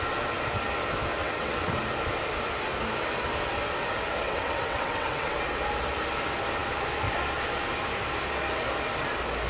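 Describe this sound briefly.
Steady hiss of water spraying from a hand-held shower head onto hair and into a shampoo basin.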